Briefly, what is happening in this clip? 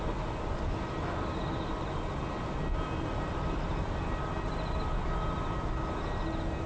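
Boeing 787-8 airliner's turbofan engines at idle thrust as it taxis: a steady jet hum with constant high whining tones.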